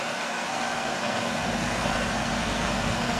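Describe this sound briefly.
Goodman air-conditioning condenser running steadily, its compressor and condenser fan under way while R-22 refrigerant is charged into the system as vapor.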